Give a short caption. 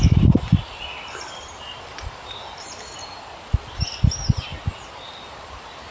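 Small songbirds chirping and trilling in a spring woodland.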